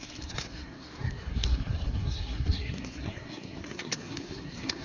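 Rural morning ambience: a rooster crows faintly, and small birds chirp now and then. A low rumble on the microphone swells for a couple of seconds, with a few sharp clicks.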